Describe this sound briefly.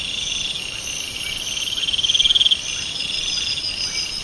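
Chorus of night insects calling together.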